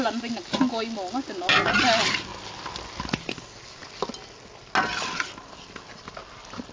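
Metal spatula scraping and stirring shrimp in a hot wok with some sizzling, then scooping them onto a stainless steel plate, with a few light clicks and scrapes. The loudest scrape comes about one and a half seconds in and another about four and a half seconds in.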